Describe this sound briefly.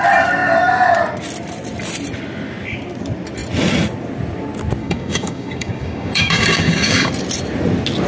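Light clicks and clinks of the motor's old factory aluminium winding wire being pulled out of the stator slots by hand.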